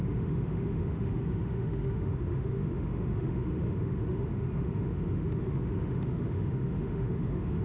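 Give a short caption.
Steady cabin noise of an Airbus A220 in flight: the low, even rush of airflow and its Pratt & Whitney PW1500G geared turbofan engines, with a faint steady whine.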